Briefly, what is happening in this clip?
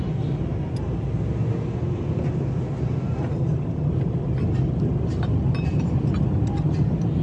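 Hammer striking a steel drift set into a Mazda 3500 gearbox case.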